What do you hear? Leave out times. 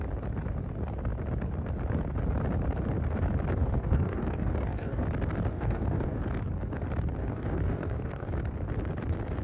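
Steady wind rushing over the microphone of a moving motorcycle ride, with a low road and vehicle rumble underneath.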